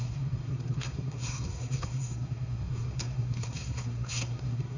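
Small cardstock ephemera pieces and tags being handled and shuffled in the hands: faint paper rustling with scattered light taps, over a low steady hum.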